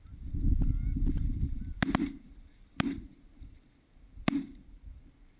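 Shotgun blasts at Canada geese coming in over decoys: a quick pair of shots about two seconds in, another about a second later, and a last one about a second and a half after that. A low rumble comes just before the shooting, and a goose honks faintly early on.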